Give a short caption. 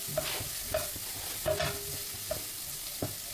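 A spatula scraping and knocking against a coated kadai as chopped onion, green chilli and spice powders are stirred in hot oil, with a faint sizzle underneath. The strokes come irregularly.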